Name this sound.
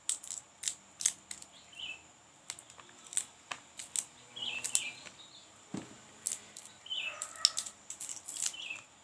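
vegetable stems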